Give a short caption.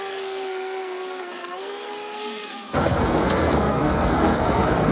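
Atlas 80-volt battery lawn mower's electric motor whining at a steady pitch that sags briefly a few times as it takes load.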